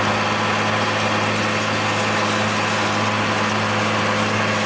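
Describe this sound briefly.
John Deere 8100 tractor's six-cylinder diesel running steadily under load, with the whir of a John Deere 946 discbine's spinning cutter discs as it mows hay. An even, unchanging hum with no change in pitch.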